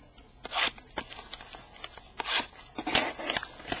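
Baseball card packs being handled: the foil wrappers crinkle and rustle in short, irregular bursts, with light clicks and taps of packaging.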